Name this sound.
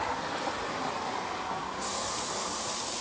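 hiss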